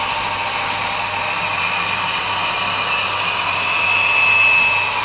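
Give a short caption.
Model freight train rolling past on the layout track: a steady hum and rumble of the locomotive's motor and the wagons' small metal wheels on the rails.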